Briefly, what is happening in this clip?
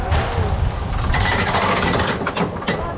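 Intamin bobsled coaster car rolling out along the track with a steady rumble from its wheels.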